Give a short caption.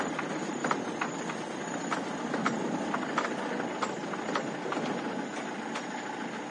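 Mahindra Bolero pickup driving slowly over a rough, rutted dirt track, its engine running under a steady rumble. Frequent sharp clicks and rattles come through at irregular moments as the truck jolts over the bumps.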